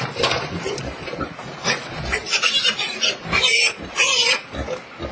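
Piglets squealing as they are held up by a hind leg, in a run of short cries that are loudest about two and a half to four and a half seconds in.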